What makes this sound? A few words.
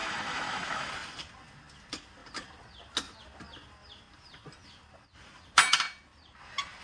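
wood lathe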